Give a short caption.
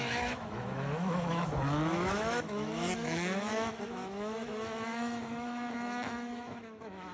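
Two drift cars sliding in tandem, their engines revving at high rpm with the pitch repeatedly rising and falling as the throttle is worked, over the hiss and squeal of spinning tyres.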